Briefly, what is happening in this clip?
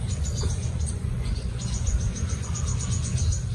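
Insects chirping in rapid high-pitched trills, several runs of quick pulses in the first two-thirds and scattered chirps after, over a steady low rumble.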